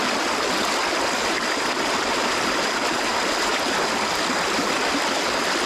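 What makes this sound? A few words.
stream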